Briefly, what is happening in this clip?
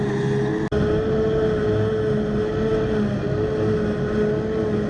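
Claas Jaguar 840 self-propelled forage harvester working in a grass swath, a steady, loud engine and chopper drone with a constant whine, and no change in load.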